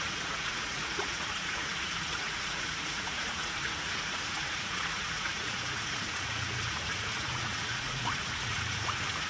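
Koi pond water: a steady rush of running water, with small splashes from koi churning the surface as they feed.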